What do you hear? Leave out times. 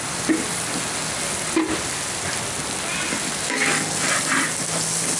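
A metal ladle scrapes and knocks against a large wok while belacan (shrimp paste) and lemongrass fry with a steady sizzle.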